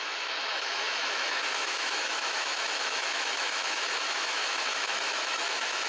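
Steady shortwave static hiss from a Sony ICF-2010 receiver's speaker as it tunes up through the 49-metre band between stations.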